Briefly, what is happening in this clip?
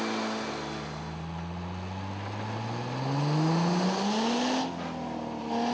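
Citroën 2CV's air-cooled flat-twin engine revving while the car is stuck in mud.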